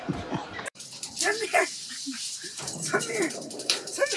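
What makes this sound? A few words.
dog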